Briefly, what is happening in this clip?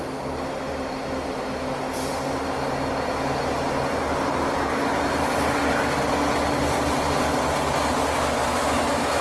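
CN diesel-electric freight locomotives hauling an intermodal container train, their engines running with a steady low drone that grows steadily louder as the train approaches.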